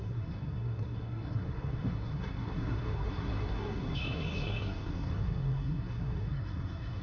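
Steady rumble of street traffic, with a short horn beep about four seconds in.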